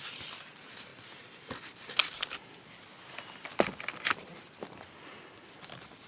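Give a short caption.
Compact folding camp chair being put together by hand: nylon stuff sack and seat fabric rustling and crinkling, with sharp clicks of the folding poles snapping into the frame's hub.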